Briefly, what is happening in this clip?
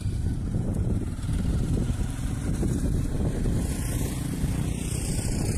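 Wind buffeting the microphone outdoors: a loud, uneven low rumble that flutters irregularly.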